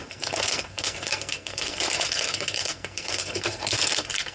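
A sachet of giant Pocky being opened by hand: the wrapper crinkles and tears in a rapid, irregular run of crackles.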